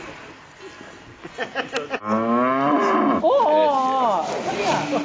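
A cow mooing once, loudly: a long call starting about two seconds in and lasting about two seconds, its pitch bending higher toward the end.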